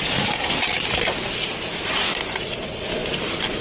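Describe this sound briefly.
Snow and ice crunching irregularly.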